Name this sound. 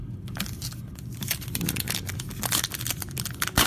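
foil wrapper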